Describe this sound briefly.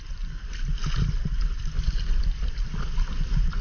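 Water splashing and sloshing against a small wooden outrigger canoe as it is paddled, with a steady low wind rumble on the microphone.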